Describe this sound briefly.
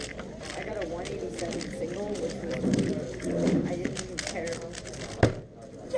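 Background chatter of many voices in a room, with fast light clicking of a 3x3 speed cube being turned.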